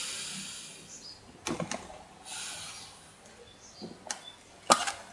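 Breaths drawn through a Mares Horizon semi-closed rebreather's mouthpiece with the loop closed, pulling a vacuum in the breathing loop for the pre-dive leak test. There are two long hissing inhalations, then several sharp clicks in the second half.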